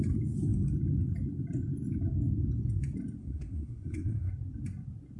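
Low rumble of a car driving slowly along a street, heard inside the cabin, with scattered light ticks and clicks at uneven intervals.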